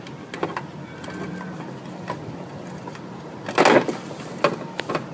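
A pet turtle falls from high on its aquarium wall, and its shell lands with one loud knock about three and a half seconds in, followed by two lighter knocks. A few faint clicks come before it.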